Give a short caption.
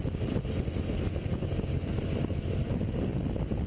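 Aprilia RSV Mille's V-twin engine running at motorway speed, about 145 km/h, heard from a camera on the bike under heavy wind rush.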